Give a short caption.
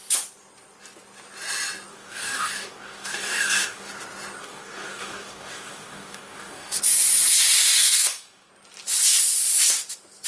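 Compressed air hissing from a hose-end air chuck on a bicycle tire's valve stem as the rear tire is pumped up, in short bursts each time the chuck is pressed on.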